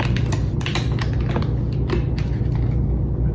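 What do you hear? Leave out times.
Plastic and paper IV-supply packages being opened and handled.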